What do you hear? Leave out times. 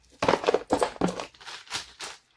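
Plastic packaging bags and foam inserts crinkling and rustling as PC parts are unwrapped, with cardboard box flaps being opened. The rustling comes in irregular handfuls with brief pauses.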